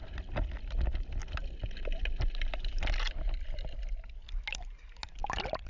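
Water gurgling and sloshing around a GoPro camera moving underwater and up to the surface, with many small crackling pops over a steady low rumble.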